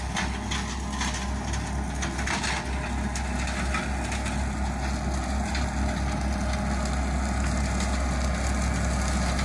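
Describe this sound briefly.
Compact tractor with a rear-mounted brush mower running steadily while shredding brush and small saplings, with frequent cracking and snapping of wood over the steady engine rumble.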